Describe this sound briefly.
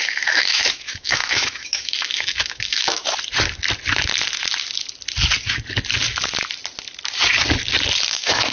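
Slime full of small foam beads squeezed and kneaded by hand, crackling and popping densely.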